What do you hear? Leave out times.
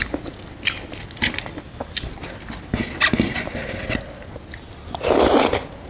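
Close-miked chewing and biting of boiled vegetables and rice eaten by hand: a run of short crisp clicks and crunches.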